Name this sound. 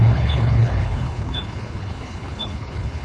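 airboat engine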